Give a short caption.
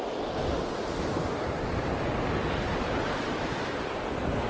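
Sea surf breaking and washing over shore rocks, swelling louder several times as waves crash in, with wind buffeting the microphone.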